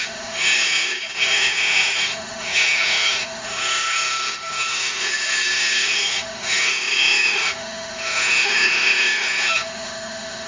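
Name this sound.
lathe turning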